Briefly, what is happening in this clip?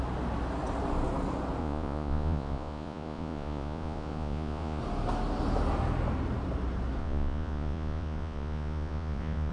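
Street traffic: vehicle engines running steadily at low speed.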